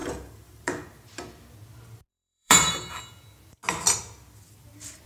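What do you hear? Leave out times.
A metal ladle stirring soup in a metal pan: a series of sharp clinks and knocks of metal on metal.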